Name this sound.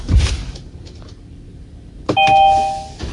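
car signal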